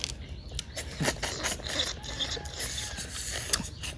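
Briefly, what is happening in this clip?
Sucking and slurping the meat out of cooked sea snail shells: a run of short slurps and small clicks.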